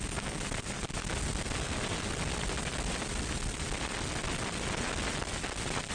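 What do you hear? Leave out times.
Heavy wind buffeting on the microphone over a Kawasaki sport bike's engine pulling steadily at road speed.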